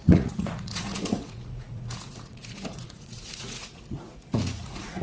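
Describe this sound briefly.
Plastic film wrap crinkling and rustling as hands press on it and a tape measure is drawn across it.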